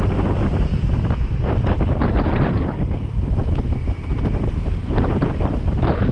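Wind buffeting the microphone of a camera riding on a moving motorcycle, a dense rumble with irregular gusts over road and engine noise.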